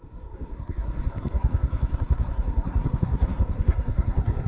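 Royal Enfield Himalayan's single-cylinder engine running at low revs, its exhaust beat an even, rapid pulse, picking up in level about half a second in.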